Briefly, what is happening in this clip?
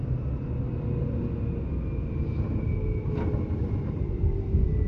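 Seibu 2000 series electric train running, heard from inside the car. A steady low rumble of the wheels on the rails carries thin motor whine tones that slowly fall in pitch.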